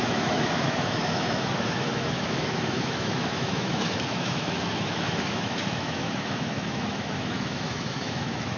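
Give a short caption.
Steady road traffic noise.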